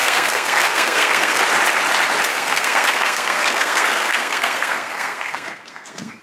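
Audience applauding, a dense patter of many hands clapping that holds steady and then fades away about five and a half seconds in.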